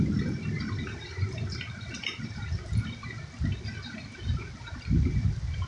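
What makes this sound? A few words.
thunder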